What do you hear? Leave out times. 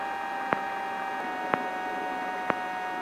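Helicopter cabin sound heard through the intercom audio feed: a faint steady whine of several held tones.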